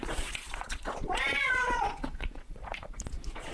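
A cat meows once, one drawn-out call about a second in. Around it are the close-miked crunching and smacking sounds of fried bread being chewed.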